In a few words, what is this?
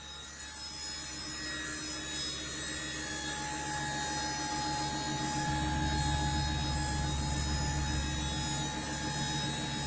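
hydraulic pump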